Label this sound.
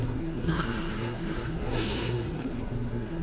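mouse click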